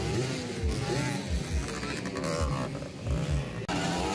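Motocross dirt bike engines revving, their pitch rising and falling, with repeated low thumps underneath. The sound breaks off abruptly about four seconds in and picks up again just as loud.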